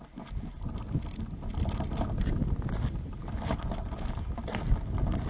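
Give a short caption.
Mountain bike's 29-inch WTB Ranger tyres rolling over a gravel track: a low rumble with a dense crackle of small stones crunching.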